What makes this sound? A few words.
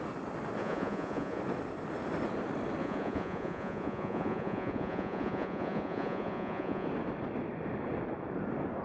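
wind noise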